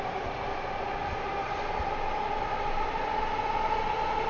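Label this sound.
train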